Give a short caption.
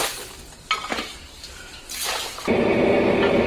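A metal spatula scoops coarse salt and spreads it over foil in a wok, giving three short scraping, pouring rustles.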